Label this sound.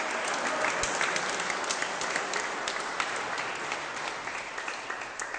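applause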